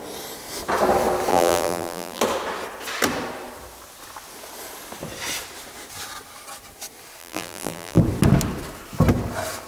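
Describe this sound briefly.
Heavy timber stair tread being set onto glued stringers.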